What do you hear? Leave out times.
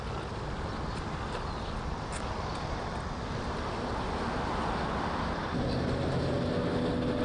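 Steady hum of motor-vehicle engines and road traffic.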